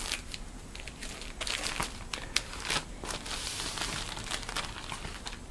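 Clear plastic shrink wrap crinkling and tearing as it is peeled off a vinyl LP sleeve, a steady run of irregular crackles.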